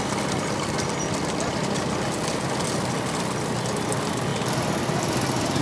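Several motorcycles running at speed together, a steady rumble of engine and road noise.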